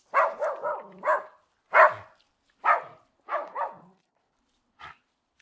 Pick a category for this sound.
Sound effects > Animals